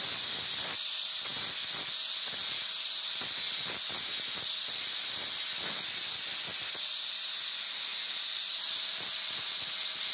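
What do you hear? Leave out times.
Angle grinder with an abrasive disc running at speed and grinding rust off a steel claw hammer head: a steady high whine over a grinding hiss.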